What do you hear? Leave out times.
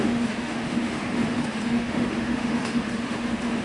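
Cleaver chopping through a grilled pig's head on a wooden chopping block.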